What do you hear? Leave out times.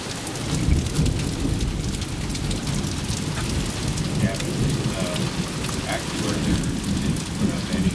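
Heavy rain pouring down in a thunderstorm.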